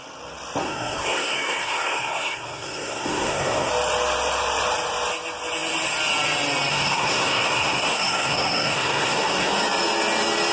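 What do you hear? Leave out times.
Angle grinder cutting into steel tube, its whine sagging and rising as the disc bites in and eases off.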